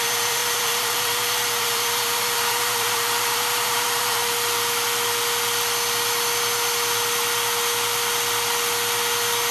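Milwaukee M18 Fuel Gen 3 hammer drill's brushless motor running unloaded at full speed: a steady whine over an even rush of air. The drill is overheating with no load on the chuck, which the owner takes for a defect.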